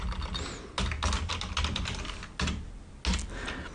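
Computer keyboard typing: a run of faint, irregularly spaced keystroke clicks.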